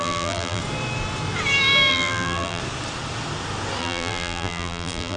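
Stray cats meowing for food: two loud meows that fall in pitch, one at the start and one about one and a half seconds in, then a fainter one about four seconds in.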